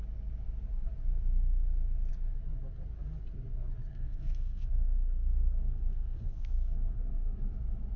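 Steady low rumble of a Chevrolet car moving slowly, heard from inside the cabin: engine and tyre noise, with a few faint light clicks.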